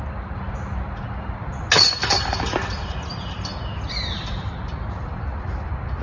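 A putted disc hits the chains of a disc golf basket about one and a half seconds in with a sharp metallic clash, then the chains jangle and ring for under a second as it drops into the basket.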